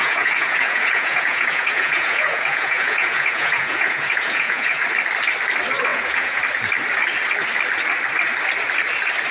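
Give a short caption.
Audience applauding.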